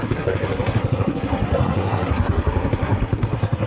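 Small motorcycle engine running close by as the bike rides past, a rapid, even low beat throughout.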